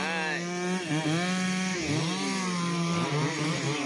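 Two-stroke chainsaws cutting felled rubber trees. More than one saw is running at once, and their engine pitch repeatedly drops under load and climbs back as they cut and ease off.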